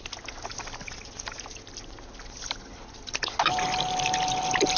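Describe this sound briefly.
Hand washing at a small wall-mounted wash basin.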